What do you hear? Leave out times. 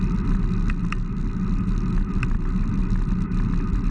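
Steady wind rush and road noise on the microphone of a camera riding along on a road bicycle at speed on asphalt.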